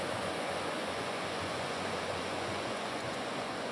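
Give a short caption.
Ocean surf breaking on the beach: a steady, unbroken wash of rushing water.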